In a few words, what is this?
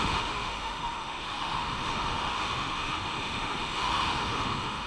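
waves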